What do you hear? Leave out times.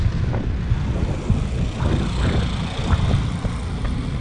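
Wind buffeting a helmet-mounted camera's microphone over a motocross bike's engine running at low revs as it rolls along slowly.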